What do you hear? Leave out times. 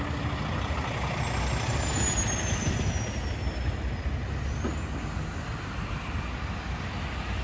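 A line of tow trucks, flatbeds and a heavy wrecker, drives past one after another, their engines and tyres rumbling steadily.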